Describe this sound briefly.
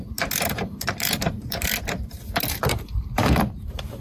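Ratchet wrench clicking as it works an 18 mm engine-mount bolt.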